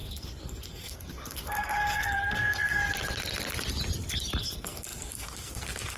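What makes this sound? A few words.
rooster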